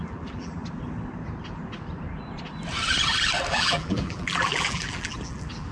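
Water splashing in two short bursts, about two and a half and four and a half seconds in, over a faint low rumble and a few small clicks.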